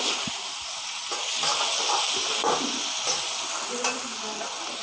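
Chilli chicken (fried chicken pieces with onion and capsicum in sauce) sizzling in a black kadai while being stirred with a steel spatula, which scrapes and clicks against the pan now and then; the sharpest knock comes about halfway through.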